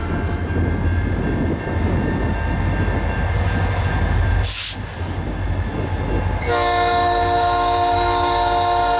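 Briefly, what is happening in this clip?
Norfolk Southern EMD SD40-2 diesel locomotives passing with a steady low engine rumble.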